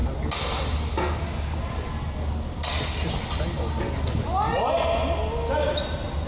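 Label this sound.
longsword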